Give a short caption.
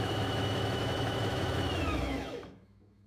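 Singer Heavy Duty 4423 sewing machine running at full speed.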